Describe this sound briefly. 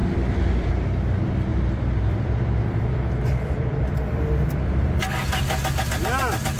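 Car engine cranking on its starter without firing, with no current reaching the ignition coil.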